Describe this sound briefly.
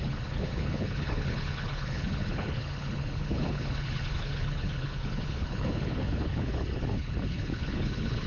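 Small fishing boat's engine running steadily at low revs, an even low hum.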